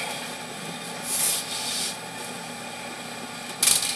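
Sewer inspection camera's push cable being drawn back through the drain line, a steady hiss with two short rushes of rubbing, scraping noise, one about a second in and one at the end.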